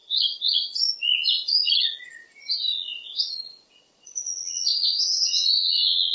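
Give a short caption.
Songbird singing.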